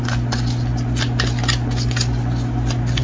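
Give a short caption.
A deck of tarot cards being shuffled and handled: a run of quick, irregular light clicks and snaps of card on card, over a steady low electrical hum.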